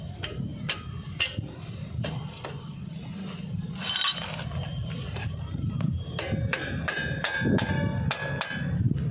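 Sharp metal taps and clinks on a rear drum brake assembly as the shoes and return springs are fitted. The strikes come closer together in the second half, several leaving a short metallic ring.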